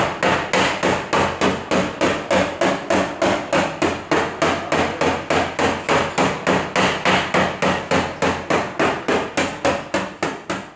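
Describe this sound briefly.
Even, rhythmic knocking.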